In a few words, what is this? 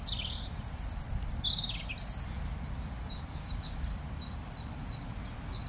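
birds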